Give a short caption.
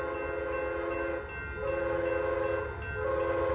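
Amtrak passenger train's multi-chime locomotive horn sounding a horn show.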